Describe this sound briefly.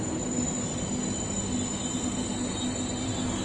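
ONCF Z2M double-deck electric multiple unit running into a station platform, with a steady rumble and thin high-pitched squeals as it slows.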